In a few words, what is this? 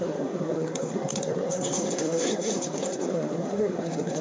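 keys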